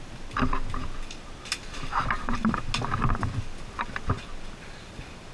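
Irregular knocks and clatter of footsteps and gear on wooden boards as a player moves quickly through a wooden bunker, busiest in the middle and tailing off near the end.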